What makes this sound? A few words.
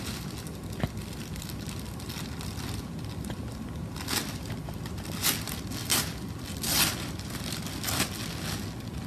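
plastic bag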